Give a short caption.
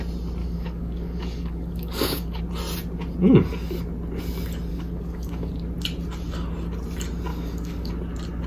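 Close-up chewing of a mouthful of baked spaghetti squash, soft wet mouth sounds with light clicks as a fork digs into the squash shell.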